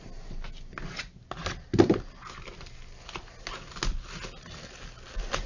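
Plastic shrink wrap being torn and crinkled off a sealed trading-card hobby box by a gloved hand: irregular crackling and tearing, loudest about two seconds in.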